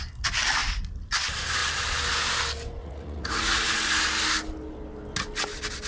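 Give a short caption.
A Mud Mixer concrete mixer running, with wet concrete pouring from its chute and being raked into a form, a dense steady rasping.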